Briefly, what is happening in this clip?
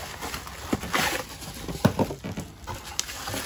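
Cardboard packaging and bubble wrap being handled: irregular rustling and crinkling with scattered sharp clicks as a small inner box is opened and a bubble-wrapped floodlight head is pulled out and unwrapped.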